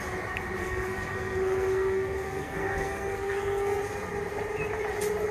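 Electric multiple unit local train running, with a steady motor whine that slowly rises in pitch over a low rumble.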